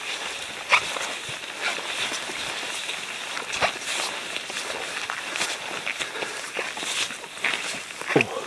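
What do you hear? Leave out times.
Footsteps walking through dry dead bracken and forest undergrowth: continuous rustling and crunching underfoot, with frequent small cracks and a few louder snaps of stems and twigs.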